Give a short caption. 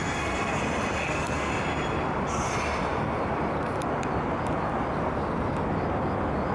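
Train running by with a steady rolling rumble.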